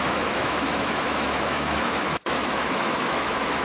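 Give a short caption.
Fast-flowing, turbulent river water rushing steadily.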